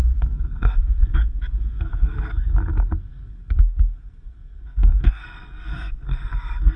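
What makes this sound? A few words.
van interior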